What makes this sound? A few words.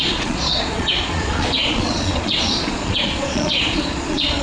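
bird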